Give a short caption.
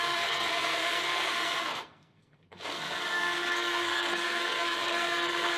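Black & Decker cordless drill with a 5 mm wood bit boring the truck bolt holes through a glued-laminated wood longboard deck.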